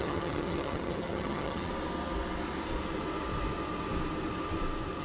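12-volt DC marine air conditioners running on a test bench: the steady hum of the compressor and blower fan, with a thin steady whine over it.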